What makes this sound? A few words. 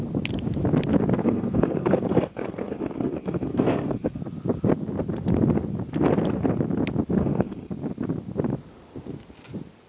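wind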